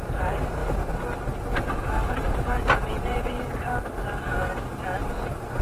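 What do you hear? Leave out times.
Car cabin noise while driving: a steady low engine and road rumble.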